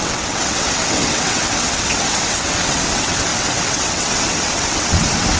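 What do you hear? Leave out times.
Light rain falling steadily.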